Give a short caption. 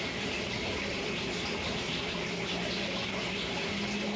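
Aquarium filter water running steadily into the tank, a continuous rush of water.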